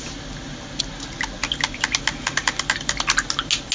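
A run of light, irregular clicks and taps, starting about a second in and coming quicker and louder toward the end, like typing.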